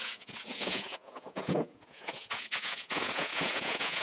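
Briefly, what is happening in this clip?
Packaging being handled while items are taken out of a cardboard box.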